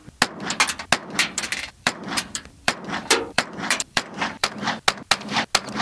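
.22 rifle firing a fast string of shots, about three to four sharp cracks a second.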